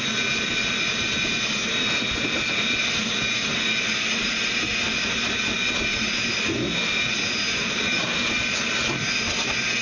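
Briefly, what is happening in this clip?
Vacuum cleaner motor running steadily with a high whine while cleaning a pickup's carpet and door sill.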